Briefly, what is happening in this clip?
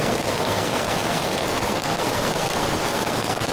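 Steady rain falling on the forest: a constant even hiss with scattered louder single drops ticking.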